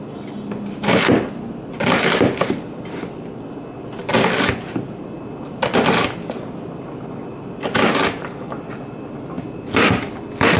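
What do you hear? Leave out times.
Chef's knife chopping red onion and mushrooms on a plastic cutting board.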